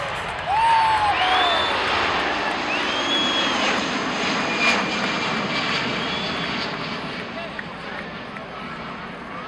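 Boeing C-17 Globemaster III's four turbofan engines during a low flypast: a dense jet rumble that swells sharply about half a second in, then slowly fades as the aircraft passes.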